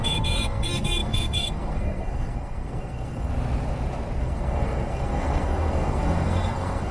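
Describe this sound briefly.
Yamaha MT-15 motorcycle engine running under way with heavy wind rush, its pitch rising and falling with the throttle.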